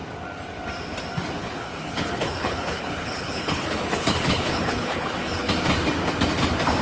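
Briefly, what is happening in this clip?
Electric commuter train passing over a level crossing.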